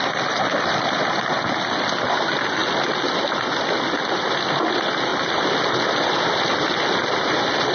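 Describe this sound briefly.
Small hailstones mixed with rain pelting grass and a wet concrete sidewalk: a steady, dense hiss with scattered sharper ticks of individual stones.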